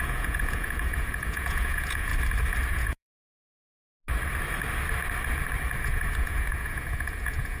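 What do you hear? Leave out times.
Mountain bike descending a rough dirt trail: a steady rumble of tyres over dirt and rock with the bike rattling, and wind buffeting the microphone.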